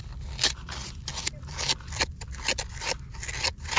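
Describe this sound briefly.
A hand and a small hand scraper digging and raking through coarse, shelly sand and gravel beside a rock: a quick, irregular run of gritty scrapes and crunches over a steady low rumble.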